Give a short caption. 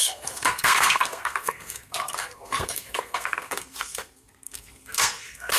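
A knife tip stabbing and scraping at ice in a plastic ice cube tray: irregular sharp clicks and scrapes.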